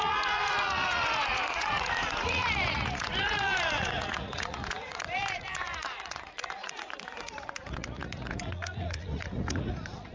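Spectators shouting and cheering a goal, many voices at once and loudest in the first few seconds, then thinning out into a few calls with a run of sharp cracks.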